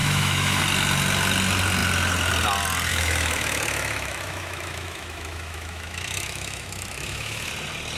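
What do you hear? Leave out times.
Long-tail boat (vỏ lãi) engine running fast.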